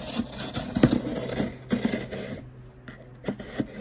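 A knife slitting open the tape and cardboard of a shipping box: a string of irregular scrapes and scratches, with sharp knocks at the start and around one and two seconds in.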